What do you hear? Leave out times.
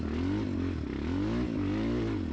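Motorcycle engine pulling hard up a steep, slippery mud hill, its revs rising and falling again and again as the rear tyre spins for grip.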